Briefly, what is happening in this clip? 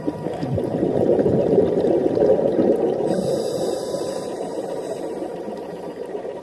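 Scuba regulator breathing heard underwater.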